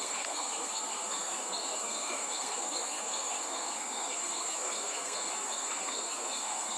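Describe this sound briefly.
Forest ambience of insects: a steady high-pitched buzz with a rapid, evenly repeated chirping over a constant background hiss.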